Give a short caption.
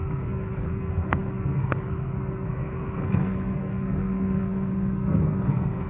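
Mercedes refuse truck with a Heil Powerlink body running steadily, a constant hum muffled through a window pane.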